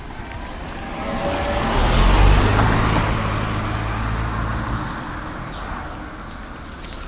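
A car drives slowly past close by: engine and tyre noise rise to a peak about two and a half seconds in, then fade over the next few seconds.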